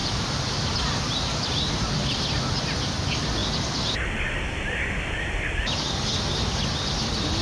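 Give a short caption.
Outdoor ambience: a steady low rumble with many small bird chirps and calls over it, and a few short trills.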